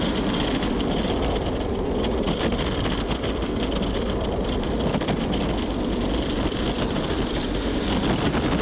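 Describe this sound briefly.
Steady street noise of road traffic passing alongside, with wind on the microphone.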